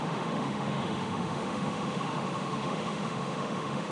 Ames, IA, USA - CyRide on campus